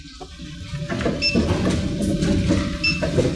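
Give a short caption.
Motorized observatory dome rotating.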